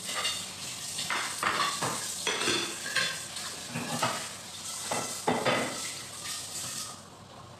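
A metal utensil scrapes and clatters against a bowl and a wok over a sizzling hiss, as turmeric-fried liver and spleen are stirred in the hot wok. The clatter stops about six and a half seconds in, leaving a quieter sizzle.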